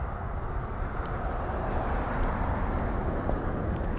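Steady outdoor rush of distant traffic over a low rumble, swelling slightly about two seconds in.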